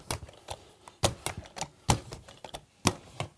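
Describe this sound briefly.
Carpet knee kicker struck repeatedly by the knee, giving a series of sharp clacks.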